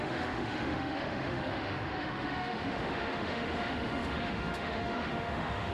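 Boeing 777 freighter's GE90 turbofans at takeoff thrust as the jet climbs away: a loud, steady jet noise with a faint whine that slowly falls in pitch.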